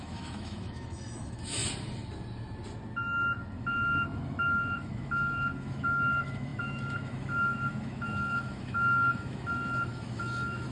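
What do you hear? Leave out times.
Natural-gas Autocar ACX front-loader garbage truck manoeuvring, its reversing alarm beeping steadily over the engine's rumble, with a few short hisses.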